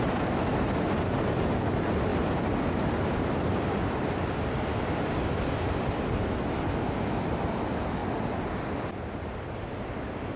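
Steady rushing noise of ocean surf. Its level drops suddenly about nine seconds in, then carries on more quietly.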